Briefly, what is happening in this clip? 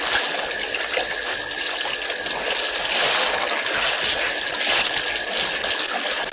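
Water splashing and sloshing as elephants drink at a waterhole, over a steady hiss, with a few louder splashes scattered through.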